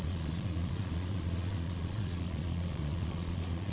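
A steady, low mechanical hum without change.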